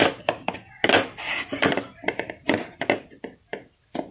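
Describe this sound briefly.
Small wooden toy parts clicking and knocking together as they are handled on a workbench, in two busy spells of quick light taps.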